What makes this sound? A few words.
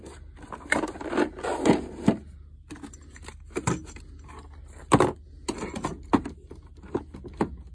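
tool cases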